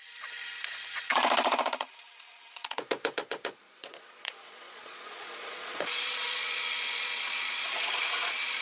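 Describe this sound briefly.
Hand woodworking on a small wooden perch: a knife taking irregular short cuts and scrapes off the wood, with scattered taps.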